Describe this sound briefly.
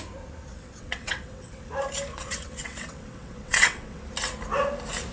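An old rusty circular saw being handled and turned over on a hard floor: irregular metal clanks and knocks from its housing, blade and loose, rusty blade guard, with several louder knocks among them.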